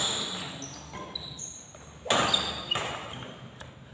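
Badminton rackets striking the shuttlecock hard twice, about two and a half seconds apart, each sharp hit ringing on in the large hall, with short squeaks of shoes on the court between them.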